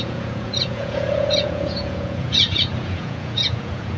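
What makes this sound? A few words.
bird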